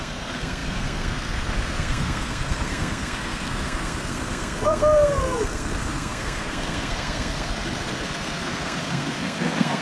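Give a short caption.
Small rocky stream rushing and tumbling over stones, a steady wash of water noise. A low rumble comes and goes underneath.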